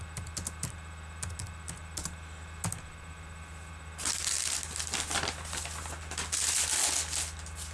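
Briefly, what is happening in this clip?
Typing on a computer keyboard, a run of separate key clicks.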